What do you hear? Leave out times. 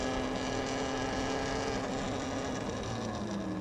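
Talaria XXX electric dirt bike's motor whining as it speeds up, holding a steady pitch.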